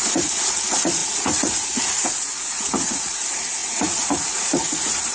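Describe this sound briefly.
Grated cauliflower and mashed potato sizzling steadily as they fry in oil in a kadhai, while a silicone spatula stirs and scrapes through the mixture against the pan in quick, irregular strokes.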